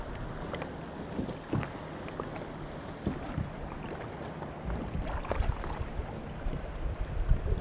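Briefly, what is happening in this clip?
Kayak paddle strokes and choppy sea water splashing and lapping around the kayak, with many small irregular splashes and drips. A low rumble of wind on the microphone underneath.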